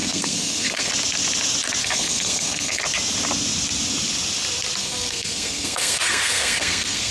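Scattered light clicks and clacks as 12-gauge shells are loaded into a semi-automatic shotgun, over a steady insect buzz.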